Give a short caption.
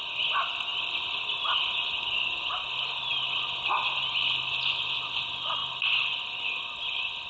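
Steady chorus of calling frogs, a dense high trilling.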